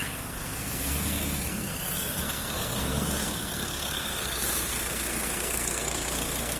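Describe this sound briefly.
Porsche Cayenne S V8 running at low speed as the SUV drives slowly away, its low exhaust note swelling a few times.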